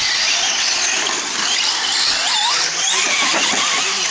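Several radio-controlled short course trucks' motors whining on a dirt track, their pitch rising and falling quickly as they accelerate and brake, over a steady hiss.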